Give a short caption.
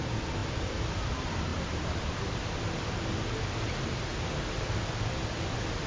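Steady rush of the Rain Vortex, the tall indoor waterfall under the glass dome, heard as a dense, even wash of falling water.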